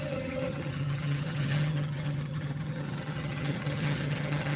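The exposed engine of a 2WD pulling truck running steadily at a fast idle while hooked to the pulling sled. Its pitch steps up slightly about a second in.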